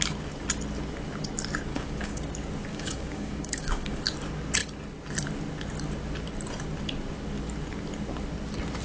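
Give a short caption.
A person chewing and biting into an apple pie close to the microphone: soft, irregular crunches and mouth clicks.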